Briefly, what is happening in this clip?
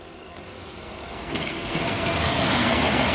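Passing express train.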